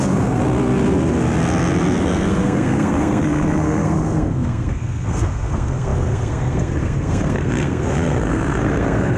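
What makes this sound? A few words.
motorcycle engine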